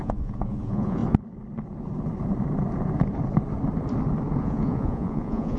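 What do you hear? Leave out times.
Model train running along its track, heard from a camera riding on board: a steady rattling run of the motor and wheels with occasional sharp clicks, ending in a few loud knocks.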